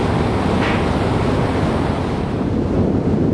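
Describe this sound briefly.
Steady wind buffeting the microphone over a rush of water, heard from a moving boat on the sea.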